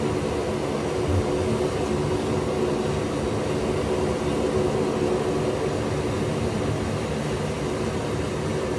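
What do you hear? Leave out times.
Fokker 50 twin turboprop engines and propellers droning steadily, heard from inside the cockpit, with an even low hum that holds at one pitch.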